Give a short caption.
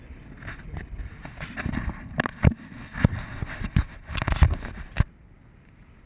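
Wind rushing and buffeting over an action camera's microphone high on a parasail.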